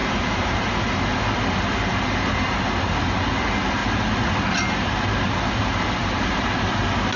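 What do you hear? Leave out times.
Sesame-coated dough balls deep-frying in a saucepan of hot oil: a steady sizzle, with a few sharp pops.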